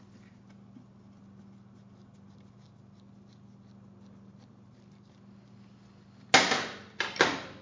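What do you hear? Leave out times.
Spark plug cap and spark plug being removed from a Honda EU2000i generator's engine by hand and socket: a few light clicks and taps.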